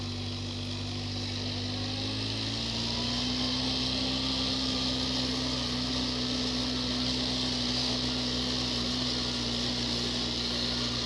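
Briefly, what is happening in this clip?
ATV engine running at a steady pace along a dirt track.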